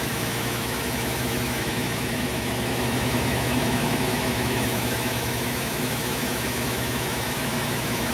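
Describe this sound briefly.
Large band sawmill running steadily: a constant, dense machine noise with an even hum underneath and no breaks.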